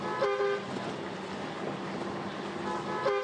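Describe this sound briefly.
Steady engine and road noise heard from inside a moving bus.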